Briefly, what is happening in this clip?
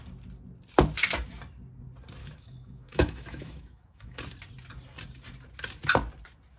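Sharp, irregular hammer blows knocking bricks loose from the top of an old brick wall, with broken bricks and mortar clattering down onto the rubble below.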